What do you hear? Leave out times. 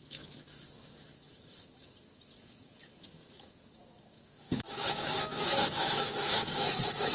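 Wet wooden boards being scrubbed by hand, a fast, even run of scrubbing strokes.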